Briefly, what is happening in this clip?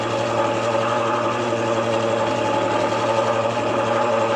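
Milling machine running with a gear cutter cutting teeth into a small gear blank at half depth: a steady machine hum with cutting noise.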